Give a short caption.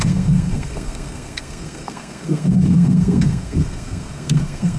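Bow-mounted electric trolling motor humming in spurts as it is worked on and off.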